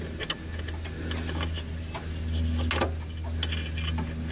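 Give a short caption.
Small metal clicks and ticks as a new locking pin is fitted by hand into a riding mower deck's tension bracket.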